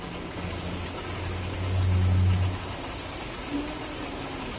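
Low, steady engine hum, swelling to its loudest between about one and a half and two and a half seconds in, then dropping away.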